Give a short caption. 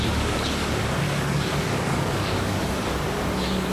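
Outdoor ambience.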